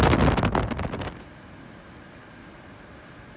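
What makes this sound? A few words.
wind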